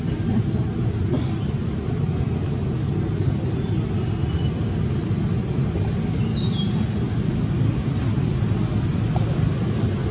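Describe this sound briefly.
Outdoor ambience: a steady low rumble with birds chirping, many short high chirps scattered throughout.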